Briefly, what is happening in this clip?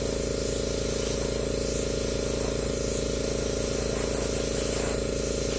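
Airbrush blowing a steady hiss of air over wet acrylic pour paint to feather it out, with the small air compressor feeding it humming steadily underneath.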